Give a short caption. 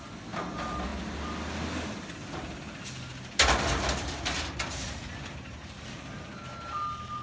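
Front-loading garbage truck working dumpsters: the diesel engine revs up and down to drive the hydraulic lift arms, with loud metal bangs from the steel dumpster several times.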